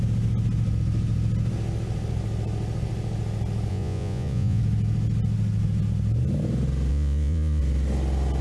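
Holden VF Commodore SSV Redline's 6.2-litre V8 idling through its quad-tip bi-modal exhaust. About six and a half seconds in, the exhaust note deepens as the muffler valves switch between open and closed.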